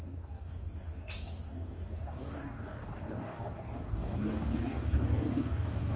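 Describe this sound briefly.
Inside an Ikarus 435 articulated diesel bus under way.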